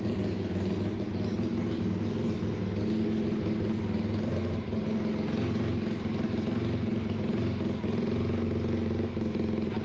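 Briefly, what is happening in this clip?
Drag-built underbone motorcycle engine running steadily through its aftermarket exhaust, loud and even in pitch without being revved.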